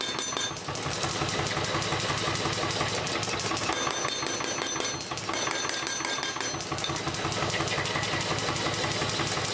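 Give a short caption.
Power hammer running, striking hot steel with rapid, evenly spaced blows over a steady machine hum.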